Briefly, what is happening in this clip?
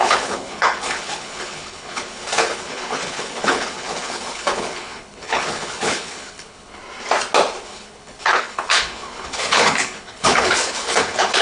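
Paper flour bags rustling and crinkling in irregular bursts as they are handled and flour is shaken out into a stainless steel mixing bowl.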